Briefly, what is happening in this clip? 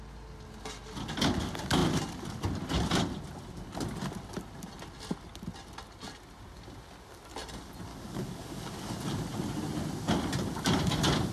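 Komatsu D65E bulldozer at work.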